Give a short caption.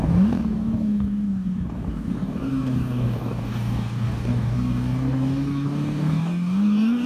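Lamborghini supercar engine running at low, fairly steady revs.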